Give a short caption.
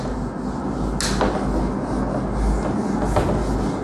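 Whiteboard duster rubbing across a whiteboard as the board is wiped clean: a steady scrubbing, with a couple of sharp knocks.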